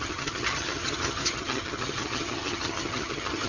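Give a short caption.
Two-wheel walking tractor's single-cylinder engine running steadily as it pulls a plough through the soil, with a few faint clicks from the plough frame.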